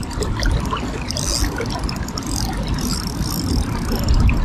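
Running river water as a steady rushing hiss, with an uneven low rumbling on the microphone.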